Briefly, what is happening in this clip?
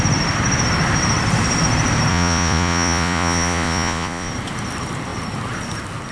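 A car engine idling, with crickets keeping up a steady high trill.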